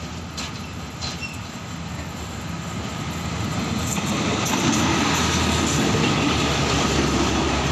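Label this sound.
train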